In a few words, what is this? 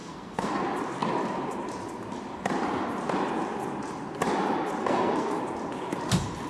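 tennis ball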